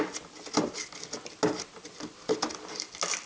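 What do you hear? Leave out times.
Plastic handling noise from an acrylic laser-shield panel and its peel-off protective film.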